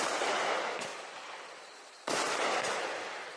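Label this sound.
fireworks cake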